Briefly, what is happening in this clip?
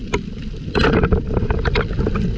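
Underwater water noise: a steady low rush of water past the microphone.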